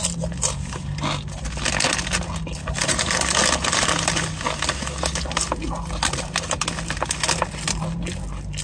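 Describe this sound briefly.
Cool Ranch Doritos tortilla chips being bitten and chewed close up, with many short, irregular crunches, over a faint steady low hum.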